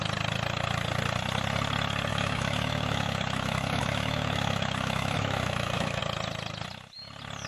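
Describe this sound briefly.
Tractor engine running steadily at idle.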